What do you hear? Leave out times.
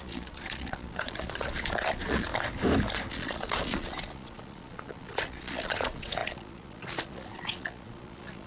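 A German Shepherd eating pizza close to the microphone.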